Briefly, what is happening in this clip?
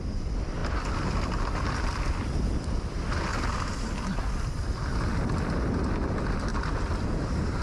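Wind buffeting the microphone of a mountain biker riding downhill, a steady low rumble with a hiss that swells and fades.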